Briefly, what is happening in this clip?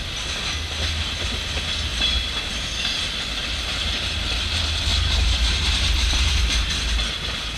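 Empty bulkhead flatcars of a freight train rolling past.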